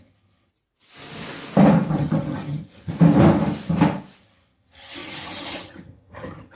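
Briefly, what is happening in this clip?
A plastic bag rustling and courgettes tumbling into a bowl in a kitchen sink in a few dull knocks.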